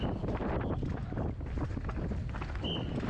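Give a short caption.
Downhill mountain bike ridden fast over a rough dirt-and-root track, heard from a helmet-mounted camera: wind rushing over the microphone, tyres on loose dirt, and the bike's chain and suspension rattling with frequent knocks.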